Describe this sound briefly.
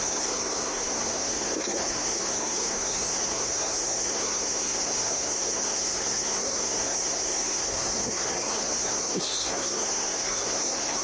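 Shallow river rushing over a gravel riffle.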